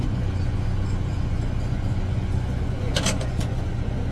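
Pickup truck engine idling with a steady low hum, with a couple of sharp clicks a little after three seconds in.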